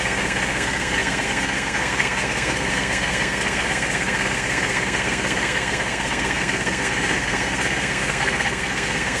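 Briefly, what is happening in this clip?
Vintage tractor engine running steadily while pulling a loader wagon that picks up fresh-cut grass.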